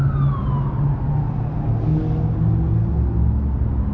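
An emergency vehicle siren wailing, its pitch falling and fading away over the first two seconds, over a low steady rumble.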